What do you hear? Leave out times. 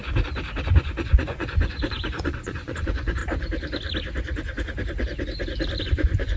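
Dog panting steadily with its mouth open, with irregular low rumbles underneath.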